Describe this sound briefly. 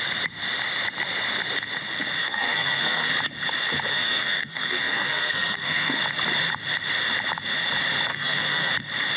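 Heavy rain falling on a lake's surface, a steady hiss, with frequent sharp ticks of drops striking close to the microphone.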